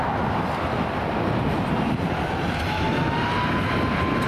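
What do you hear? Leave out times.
Jet engines of a Ryanair Boeing 737 MAX 8 (CFM LEAP-1B turbofans) running on the runway, a steady roar.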